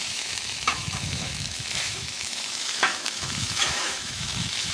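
Fish and brewis with onions sizzling on a Blackstone steel flat-top griddle while a metal bench scraper chops and scrapes through it, a few sharp strokes of the blade on the griddle top standing out from the steady frying hiss.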